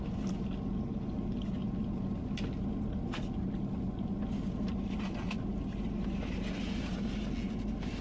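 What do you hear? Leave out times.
Steady hum of a car running while parked, heard from inside the cabin, with a few soft clicks from eating.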